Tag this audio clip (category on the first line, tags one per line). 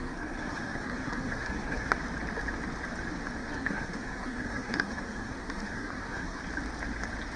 Soundscapes > Nature
raspberry-pi
weather-data
nature
natural-soundscape
alice-holt-forest
data-to-sound
modified-soundscape
Dendrophone
field-recording
phenological-recording
soundscape
sound-installation
artistic-intervention